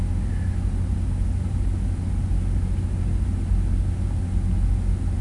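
Steady low electrical or room hum with faint hiss: the recording's background noise between spoken lines, with no distinct events.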